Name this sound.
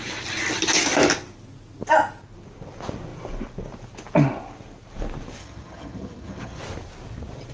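child voice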